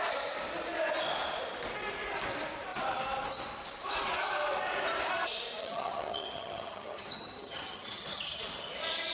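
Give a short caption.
Live sound of an indoor basketball game in a large sports hall: the ball bouncing on the wooden court with players' voices calling out.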